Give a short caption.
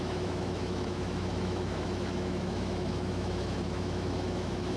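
Steady low hum of railway station ambience at night, with a constant low drone that does not rise or fall.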